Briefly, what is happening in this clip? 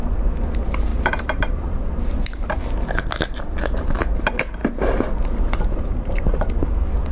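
Close-miked eating of a raw blue swimming crab: crab shell crunching and cracking under the teeth, with chewing and many short crisp snaps throughout.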